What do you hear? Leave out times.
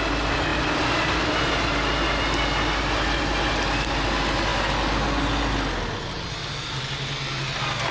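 Mercedes X-Class 250 d pickup's four-cylinder diesel engine working under load on a steep climb while a winch rope hauls it from the front, with a steady whine over the engine.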